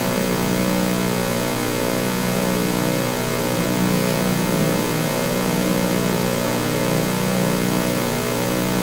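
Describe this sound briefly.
Steady electrical mains hum, a stack of even tones, from the hall's microphone and sound system.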